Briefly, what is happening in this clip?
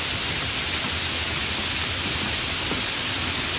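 Steady, even rain-like hiss of wet snow falling and pattering on surfaces.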